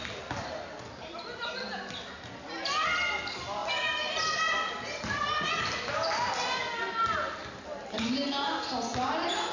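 A basketball bouncing on an indoor court during play, with players' voices calling out, in the echo of a large sports hall.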